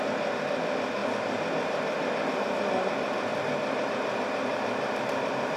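Radio-controlled 6x6 tipper truck's electric drive running steadily as it crawls up a sand slope: an even mechanical whir from the motor and gearbox.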